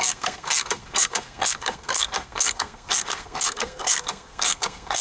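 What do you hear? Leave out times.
Hand socket ratchet clicking as a bolt in the engine bay is worked loose.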